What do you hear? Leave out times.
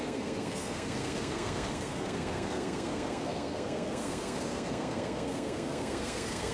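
Freight train of auto rack cars rolling past, a steady loud rumble and rattle of wheels on rail.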